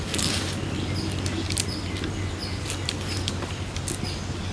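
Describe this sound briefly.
Rustling and small snaps as moringa leaves are stripped from their stems by hand.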